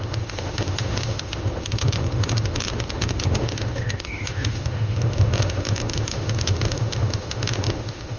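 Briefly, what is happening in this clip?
Wood campfire crackling, with frequent irregular sharp pops and snaps over a low steady rumble. Birds call faintly in the background.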